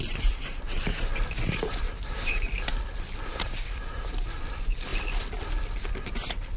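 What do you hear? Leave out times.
Rustling and crackling of dry leaves and grass underfoot as someone moves quickly through leaf litter, over a steady low rumble on the microphone.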